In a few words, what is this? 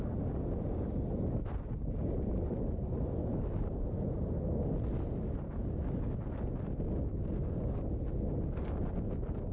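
wind noise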